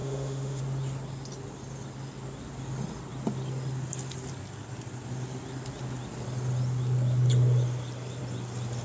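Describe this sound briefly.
A person eating with the hands.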